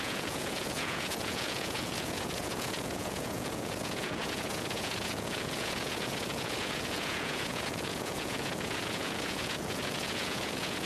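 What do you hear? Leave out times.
Loud, steady wind rush over a helmet-mounted GoPro microphone on a motorcycle moving at road speed.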